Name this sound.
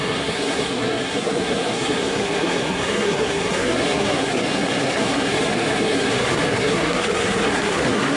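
tractor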